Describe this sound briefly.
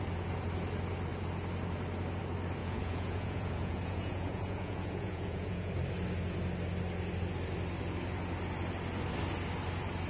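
Paddy thresher running steadily, threshing rice straw: a constant low machine drone with a continuous rushing hiss as the sheaves are fed in and straw is blown out.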